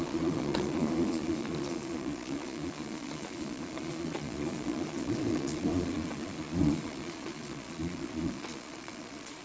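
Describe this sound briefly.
Steady rain.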